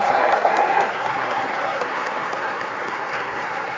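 Large audience applauding after an announcement, the applause slowly dying away.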